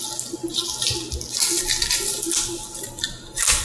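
Gloved hands handling oiled, coiled paratha dough on a silicone mat: plastic gloves rustling and short, sticky rubbing strokes as the coil is tucked and pressed flat, the loudest stroke near the end.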